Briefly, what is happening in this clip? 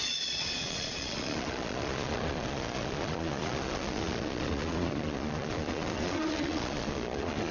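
Freight train rolling past, its wheels squealing in high tones over a steady rumble and clatter of cars.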